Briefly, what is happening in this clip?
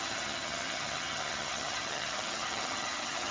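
TimberKing 2000 portable band sawmill running steadily, its engine driving the band blade through a log of blue quandong (Elaeocarpus grandis) during a cutting pass. A steady low engine note sits under the hiss of the blade in the wood.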